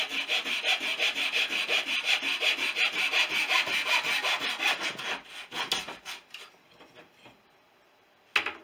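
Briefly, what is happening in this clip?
Fine-toothed hand saw cutting across a strip of wood in quick, even strokes.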